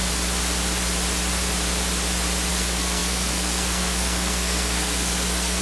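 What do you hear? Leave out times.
Steady electrical hiss with a low mains hum, unchanging throughout, and no other sound.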